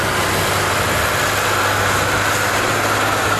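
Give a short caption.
Self-propelled boom sprayer's engine running as the machine drives across the field, a steady mechanical drone that grows gradually louder as it comes closer.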